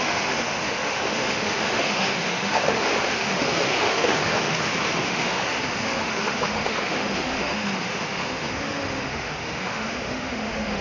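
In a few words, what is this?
floodwater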